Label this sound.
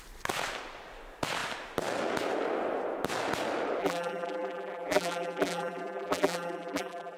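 firework battery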